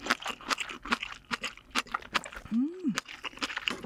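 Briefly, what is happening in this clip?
Close-miked eating.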